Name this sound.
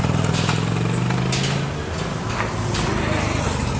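motorcycle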